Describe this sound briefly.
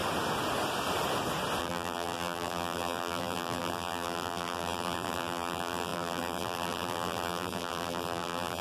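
CNC plasma cutting torch firing its arc, a loud even rushing hiss that switches on and off abruptly.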